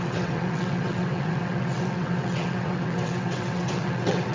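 Steady electric hum of a kitchen appliance running, with a light knock about four seconds in.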